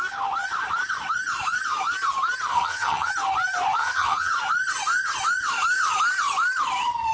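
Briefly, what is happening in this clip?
Fire truck siren: a wail at high pitch.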